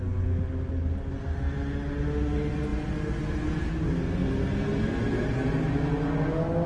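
A motor vehicle engine running steadily, its pitch rising gradually as it speeds up.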